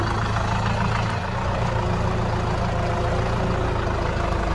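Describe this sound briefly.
Same Argon 80 tractor's diesel engine running steadily, growing louder throughout.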